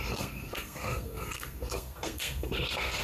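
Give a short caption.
Close-miked chewing and biting of fried chicken and fried rice: irregular crunches, wet mouth clicks and smacks.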